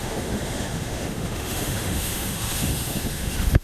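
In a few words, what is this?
wind and surf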